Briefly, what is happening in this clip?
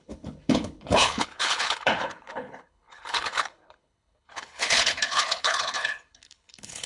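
Tiny foam beads poured from plastic containers onto a heap of slime in several separate bursts, a dry crackling hiss, with sharp clicks from the plastic containers being handled.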